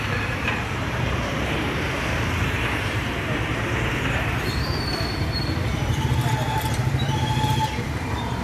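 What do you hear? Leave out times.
Steady low rumble of traffic noise.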